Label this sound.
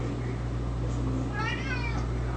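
dog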